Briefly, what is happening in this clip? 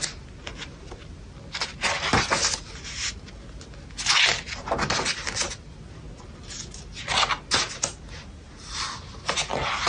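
Paper pages of a colouring book being turned one after another: irregular rustling swishes of paper, with hands sliding over the pages to smooth them flat.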